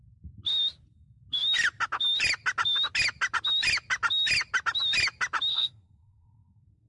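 Grey francolin calling: one short high call about half a second in, then a fast run of loud, repeated high-pitched calls, each a held whistled note with falling notes, stopping about five and a half seconds in.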